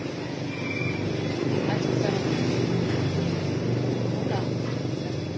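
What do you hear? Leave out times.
A motor vehicle passing close by.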